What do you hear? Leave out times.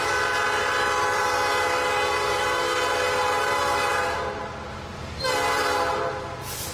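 Freight train's diesel locomotives working up a steep grade, a low rumble that slowly grows louder as they approach.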